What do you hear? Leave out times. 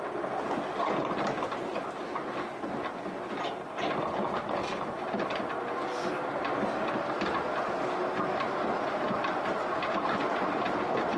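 Yukarigaoka Line 1000-series rubber-tyred people-mover running, heard from inside an unpowered trailer car. There is a steady running noise with occasional knocks over the guideway, and a whine rises in pitch as the train gathers speed.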